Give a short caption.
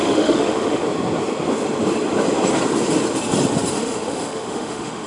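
R46 subway train running along the platform.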